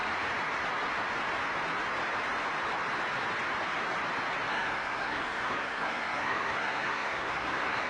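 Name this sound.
audience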